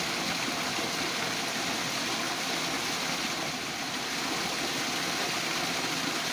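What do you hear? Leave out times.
Water pouring through a lake's drainage outlet, a steady waterfall-like rush.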